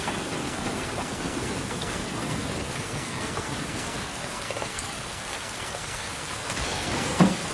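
Heavy rain falling steadily on a street. A single loud thump about seven seconds in.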